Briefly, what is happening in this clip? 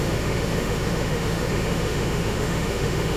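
Light truck's engine idling steadily.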